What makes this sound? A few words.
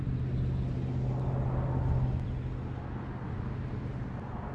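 vehicle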